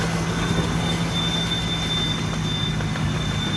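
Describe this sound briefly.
Miniature railway train running along its track.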